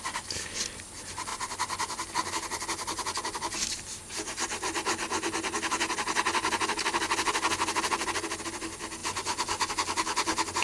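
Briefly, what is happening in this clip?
Pen scratching on paper in rapid back-and-forth hatching strokes.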